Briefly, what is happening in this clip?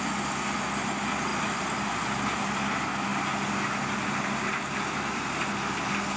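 Combine harvester and farm tractor with grain cart running in a corn field, a steady machine noise that grows louder as they come closer.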